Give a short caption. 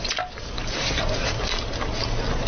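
Close-miked handling of a large cooked beef rib: gloved hands pulling the meat apart and setting it on lettuce leaves, giving scattered sharp clicks and crackles over a steady low rumble.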